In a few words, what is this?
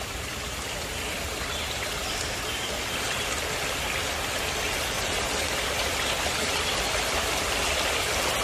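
stream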